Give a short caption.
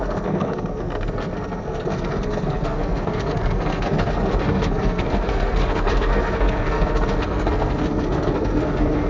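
Drive-through car wash rotating brushes and water jets beating on the windshield and roof, heard from inside the car: a steady, dense churning swish and spatter.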